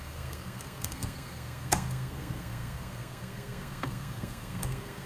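A few scattered computer keyboard keystrokes, with one louder key press about two seconds in, over a steady low hum.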